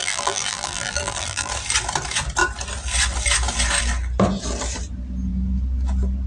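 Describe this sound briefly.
Metal wire whisk stirring flour into an oily egg-and-sugar batter in a bowl: quick scratchy strokes and clicks of the wires against the bowl, in stretches with short pauses.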